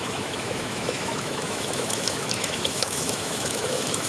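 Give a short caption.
A river stream flows steadily, with a few faint high chirps.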